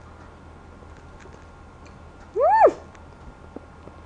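A woman's short, closed-mouth 'mm' of enjoyment while eating, its pitch rising and then falling, about two-thirds of the way in. Otherwise quiet room tone.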